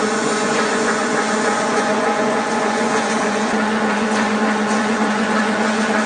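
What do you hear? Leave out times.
Automatic chain link fence weaving machine running: a steady mechanical hum with a constant droning tone.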